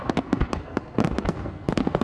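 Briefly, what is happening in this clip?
Starmine fireworks.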